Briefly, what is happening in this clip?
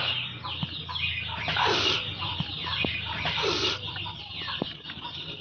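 Chickens clucking, with a few sharp clicks.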